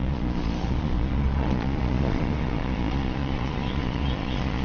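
A steady low mechanical rumble, like an engine or machinery running, with a faint constant hum over it and a few faint small ticks.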